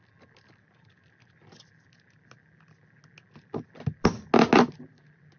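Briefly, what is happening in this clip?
Leatherworking hand tools at work.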